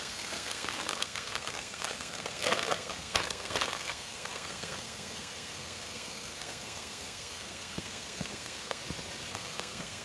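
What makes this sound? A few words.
chip bag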